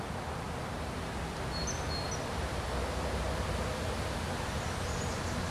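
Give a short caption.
Steady outdoor background noise, a low rumble under a soft hiss.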